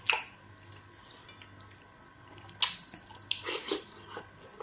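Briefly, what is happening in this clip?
Close-up mouth sounds of a person eating pounded yam fufu dipped in soup by hand: chewing with irregular, sharp wet clicks and smacks, a few of them much louder than the rest.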